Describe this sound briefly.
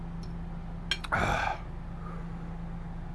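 A man huffing and blowing out air in several hard breaths, from a mouth burning with very spicy food.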